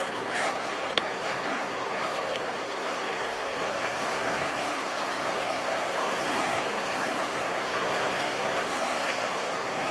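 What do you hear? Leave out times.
A passenger ferry coming alongside the quay: a steady rush of churned water and engine noise that grows louder as the boat draws near.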